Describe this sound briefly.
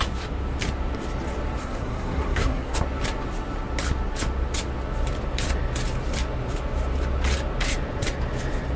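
A deck of oracle cards shuffled by hand: a long run of irregular soft snaps and clicks as the cards slide against each other, over a faint low hum.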